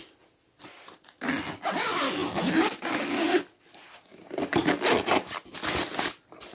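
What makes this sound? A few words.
zipper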